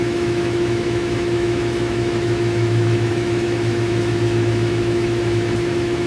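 A steady hum, one clear tone with a fainter higher tone and a low drone beneath it, over a faint even hiss, unchanging throughout.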